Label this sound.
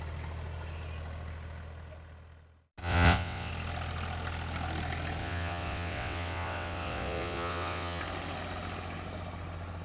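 tractor engine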